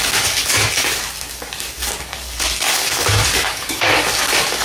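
Bubble-wrap packaging around a boxed SSD being handled and pulled open, crinkling and rustling in short irregular bursts, with a soft thump about three seconds in.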